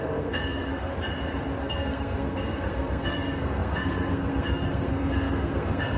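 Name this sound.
train horn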